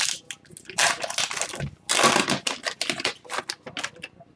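Foil wrapper of an Upper Deck Artifacts hockey card pack being torn open and crinkled in a run of crackly bursts. The loudest come about one and two seconds in, and smaller crinkles die away after about four seconds.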